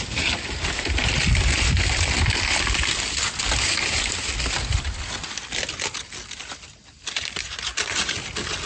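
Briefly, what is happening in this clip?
Dry banana leaves crackling and rustling as a baby monkey clambers and tugs among them.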